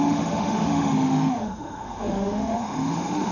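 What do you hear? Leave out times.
Caterpillar wheel loader's diesel engine working under load as the bucket digs into a gravel pile and lifts.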